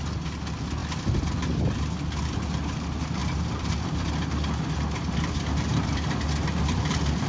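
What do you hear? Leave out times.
Kubota DC-105X combine harvester running as it cuts rice, a steady engine hum under a rushing machinery noise.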